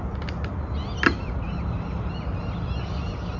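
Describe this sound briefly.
Steady low outdoor rumble with faint bird chirps.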